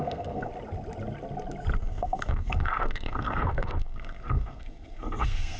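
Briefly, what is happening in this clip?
Muffled underwater water noise heard through a camera housing as a spearfisher swims with fins.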